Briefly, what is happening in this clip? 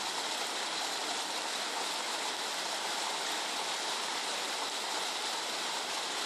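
Fast-flowing floodwater rushing along a street, a steady loud rush of churning water.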